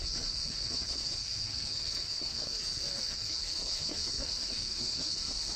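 A steady, high-pitched chorus of forest insects that cuts in at the start and carries on without a break, over a low rumble.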